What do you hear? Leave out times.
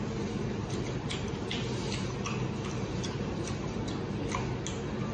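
Chewing braised pork large intestine: irregular wet mouth clicks and smacks over a steady low hum.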